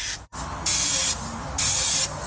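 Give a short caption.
Gravity-feed compressed-air spray gun hissing in short stop-start bursts as the trigger is pulled and released, spraying paint onto a van's body panels.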